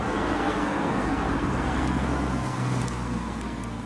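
A motor vehicle passing by: engine hum and road noise swell over about a second, hold, then fade after about three seconds.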